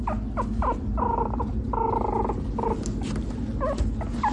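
Young mixed-breed puppy whining and squeaking: a few short high squeaks that fall in pitch, then two longer whines about a second and two seconds in, and quick wavering squeaks near the end.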